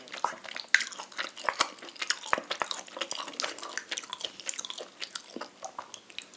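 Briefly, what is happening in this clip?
Close-up eating sounds of rabokki (tteokbokki and ramen noodles in red sauce).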